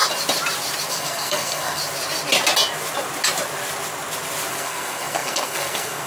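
A metal ladle scraping and clanking against a wok as egg fried rice is stir-fried, over a steady sizzle. Several sharp clanks, the loudest bunched together about halfway through.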